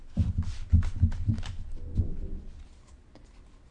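A deck of tarot cards being shuffled by hand, two halves pushed together: a run of quick rustles and soft taps that fades out about two and a half seconds in.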